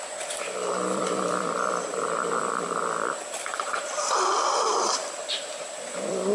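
Domestic cat growling low and steadily over its food bowl, then letting out a louder, harsher growling cry about four and a half seconds in, as a dog brings its head close to the bowl: food guarding.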